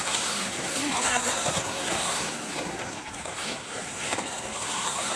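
Radio-controlled monster trucks racing flat out on pavement right after the launch, their motors and tyres making a steady noise, with voices in the background.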